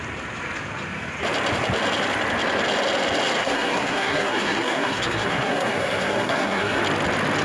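Wheels of a hand-pushed rail trolley rolling and rattling along railway tracks, a steady clatter that suddenly gets louder about a second in.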